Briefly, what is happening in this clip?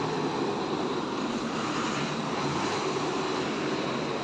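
Heavy road traffic heard from a two-wheeler riding close between trucks and cars: engines running steadily.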